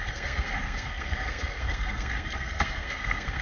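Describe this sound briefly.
Steady running noise of a dog-drawn sled or rig moving along a trail: a low rumble with a steady high hum, crossed by quick light ticks.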